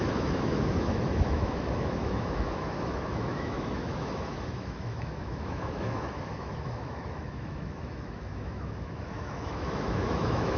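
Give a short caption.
Small waves breaking and washing up a sandy beach.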